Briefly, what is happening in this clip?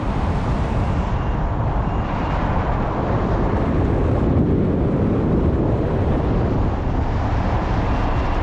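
Steady road and engine noise of a moving vehicle.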